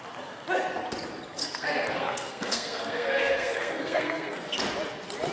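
Scattered sharp clicks of celluloid table tennis balls striking bats and tables, echoing in a large sports hall over a steady murmur of voices.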